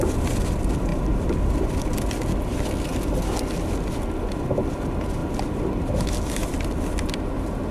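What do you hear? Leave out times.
Car engine and tyres rumbling steadily, heard from inside the cabin as the car rolls along an unpaved woodland track, with occasional light clicks and knocks from the rough surface.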